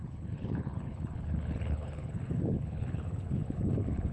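Cessna 172S Skyhawk's four-cylinder Lycoming piston engine and propeller droning steadily as the plane climbs away after takeoff.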